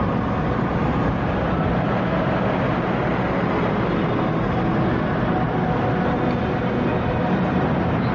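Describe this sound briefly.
Steel roller coaster train running along its track, a steady loud rumble echoing through a large enclosed hall.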